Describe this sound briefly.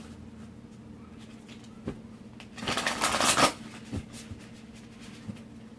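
A deck of Moonology oracle cards being shuffled by hand.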